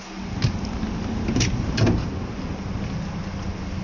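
Manual car seat slide mechanism being worked: a few light clicks and one sharp clunk about two seconds in as the seat rail latches, over a steady low hum in the car cabin.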